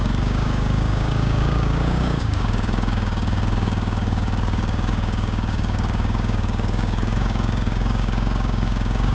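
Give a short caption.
Motorcycle engine running steadily while riding over a rough, rocky dirt track, its pitch shifting a few times with the throttle, over a steady rushing noise.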